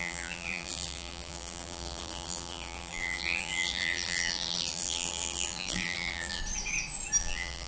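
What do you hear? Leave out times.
Birds singing softly, a steady stream of short chirps.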